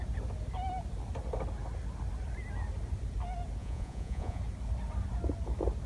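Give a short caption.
Scattered short cries of birds, several brief calls spread through, over a steady low rumble of wind on the microphone.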